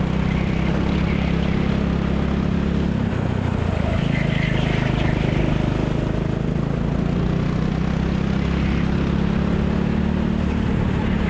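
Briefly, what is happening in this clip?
Racing kart engine running hard through a lap, heard onboard.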